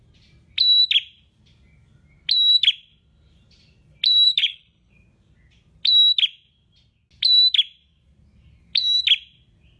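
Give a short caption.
Caged prenjak singing.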